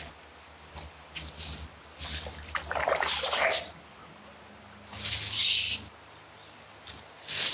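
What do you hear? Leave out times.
Fly line being stripped in by hand through the rod guides while playing a hooked trout.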